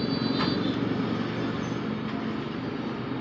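Steady low rumble of a running motor, unbroken and even.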